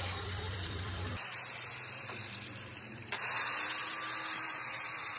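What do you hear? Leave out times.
Electric angle grinder with an abrasive disc grinding the steel teeth of a differential pinion, with a steady motor whine under the grinding noise.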